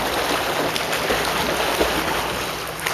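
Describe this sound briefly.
A swimmer's strokes splashing through pool water.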